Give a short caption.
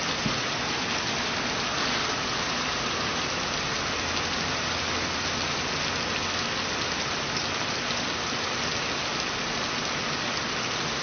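Heavy rain falling steadily, a dense even hiss of countless drops.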